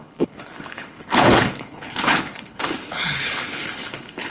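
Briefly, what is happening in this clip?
Plastic grocery bags rustling and crinkling as items are rummaged out of a large shopping tote.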